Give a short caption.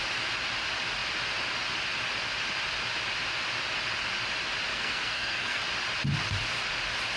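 Steady room hiss with a faint electrical hum.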